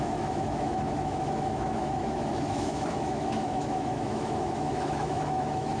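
Rice grains toasting in oil in a very large steel pan, sizzling and rustling as they are stirred with a big spoon, over a steady hum with a constant tone.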